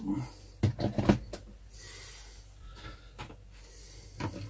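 A plug being pushed into its socket and cables handled: a few sharp clicks and knocks about a second in, then fainter fumbling clicks and a small cluster of knocks near the end.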